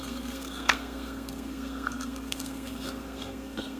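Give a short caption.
Soft chewing of fried tilapia.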